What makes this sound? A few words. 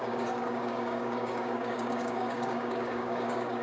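ironworker motor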